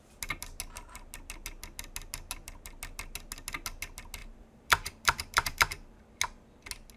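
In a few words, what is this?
mechanical keyboard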